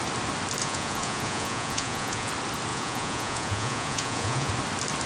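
Steady rain falling, an even hiss with a few sharper drop ticks scattered through it.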